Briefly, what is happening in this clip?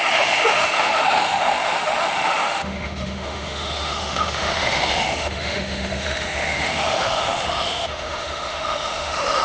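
Plastic toy ice cream car pushed by hand along a concrete wall: a steady rolling rattle from its plastic wheels and body, shifting abruptly in level and tone a few times.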